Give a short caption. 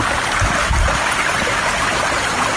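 Water rushing steadily from a thin, low-flowing waterfall.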